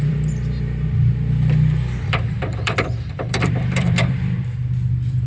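Hand ratchet with a Torx bit clicking in short, irregular bursts as the hatch latch bolts are snugged down. A steady low mechanical hum runs underneath and is the loudest sound.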